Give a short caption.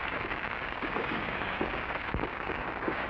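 Steady hiss and crackle of an old radio broadcast recording.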